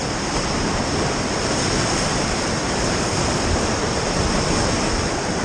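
Whitewater river rapids rushing steadily around a raft.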